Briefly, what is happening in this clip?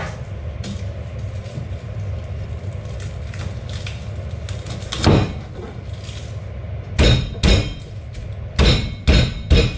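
Heavy cleaver coming down on a plastic cutting board while cutting up garlic. It gives sharp knocks.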